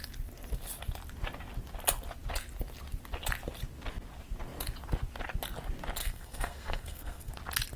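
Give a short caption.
Close-miked eating sounds of a person biting and chewing spicy whole chicken and mandi rice eaten by hand. There are many small, sharp, irregular clicks and crunches throughout.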